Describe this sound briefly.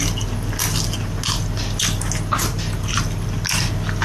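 Close-up eating sounds of rice and chicken curry eaten by hand.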